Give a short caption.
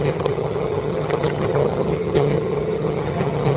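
Running noise heard inside a JR East 185 series electric train: the rumble of wheels on rail with scattered rail-joint clicks, under a whine that rises slowly in pitch as the train gathers speed.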